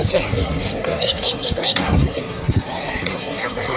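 Small birds chirping, short quick up-and-down calls coming in clusters, over low gusty rumbles of wind on the microphone.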